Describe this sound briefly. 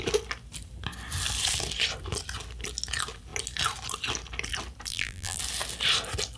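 Close-up eating sounds: biting and crunchy chewing of sorbet in a black waffle cone topped with crunchy candy sprinkles. There are many small crackling crunches, with a few louder bites mixed in.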